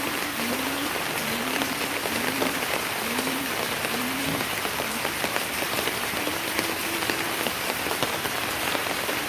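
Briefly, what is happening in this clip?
Steady rain falling on a wet concrete rooftop and the leaves of potted plants, an even hiss throughout.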